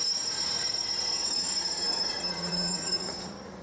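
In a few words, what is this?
freight train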